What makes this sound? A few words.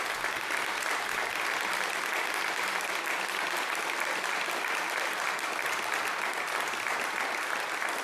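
applause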